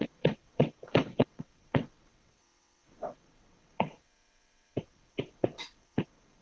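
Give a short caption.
Stylus tapping and clicking on a tablet's glass screen during handwriting.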